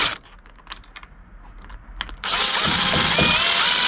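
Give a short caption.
Cordless drill-driver driving self-drilling roofing screws.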